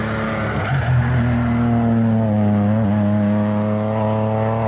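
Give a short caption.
Rally cars at full throttle on a special stage, one after another, starting with a Citroën DS3 R5. Their engines rev hard, the pitch climbing through each gear and dropping sharply at each lift or gear change.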